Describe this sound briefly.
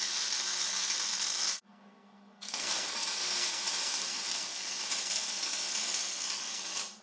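Electric arc welding on an eighth-inch steel strip bracket: the arc hisses steadily in two runs.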